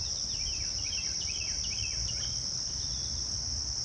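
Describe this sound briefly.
A steady, high-pitched insect chorus.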